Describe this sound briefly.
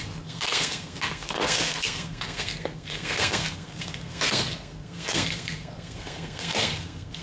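Bubble-wrap packaging being handled and torn open, crinkling and crackling in irregular bursts.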